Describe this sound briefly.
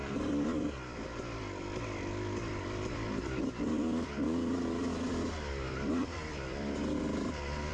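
Honda CR250 two-stroke single-cylinder dirt bike engine under way, revving up and dropping back again and again as the throttle is opened and closed. Its pitch rises on each pull, with short dips in loudness where the throttle is shut.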